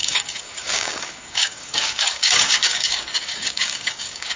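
Hands handling a perforated-metal rat cage trap while setting bait inside it: scattered light rustles and taps, with a few sharper metallic clicks about one and a half to two and a half seconds in.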